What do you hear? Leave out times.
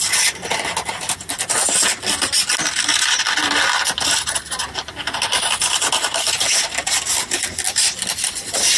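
Scissors snipping through drawing paper, with paper rustling and sliding as the sheets are turned and handled.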